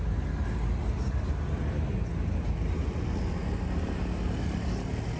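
Steady low rumble of road traffic on a city street.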